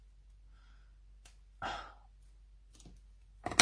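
Scissors set down on a glass craft mat near the end: a few sharp clacks close together. Before that, the room is quiet apart from one soft, brief sound about halfway.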